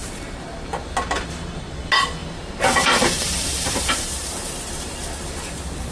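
Chicken gravy sizzling in a frying pan as sautéed capsicum and tomato are tipped in from a steel bowl and stirred with a spatula. A sharp metallic clank comes about two seconds in, with a quick cluster of knocks just after.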